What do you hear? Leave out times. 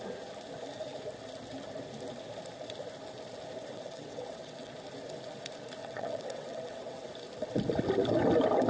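Scuba regulator breathing underwater.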